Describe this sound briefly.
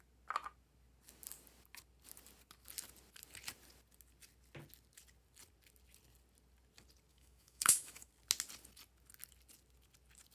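Hands squeezing and pulling apart pieces of glossy slime, giving sticky crackling and a few sharp wet pops.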